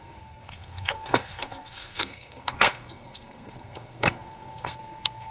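Scattered light clicks and taps of small hard parts being handled and fitted together by hand: a ball bearing and the arm pieces of a 3D printer extruder's idler. About a dozen irregular clicks, the sharpest a little before the middle.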